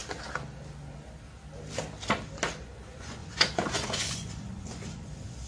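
Paper user manual being flipped and handled: a scattering of short rustles and light clicks, with a brief louder flurry midway, as it is set aside beside the packaging.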